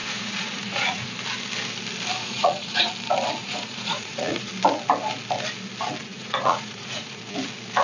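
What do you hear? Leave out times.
Washed raw rice sizzling in hot rendered pork fat in a nonstick frying pan as it is sautéed, while a wooden spoon stirs it, scraping and knocking against the pan.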